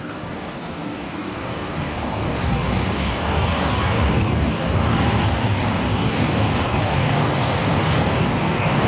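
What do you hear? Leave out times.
London Underground 1995 Stock train pulling out of the platform and into the tunnel.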